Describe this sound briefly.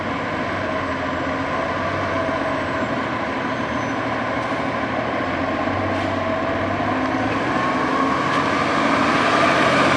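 Diesel engines of fire engines running at idle.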